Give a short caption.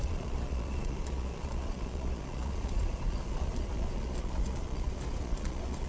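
Pontiac Trans Am driving, heard inside the cabin: a steady engine and road rumble. A faint high whine comes and goes a few times; the car has a noise from its fan belt.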